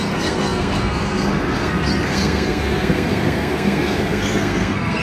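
Steady outdoor background noise with a low, even hum, and short bird chirps now and then.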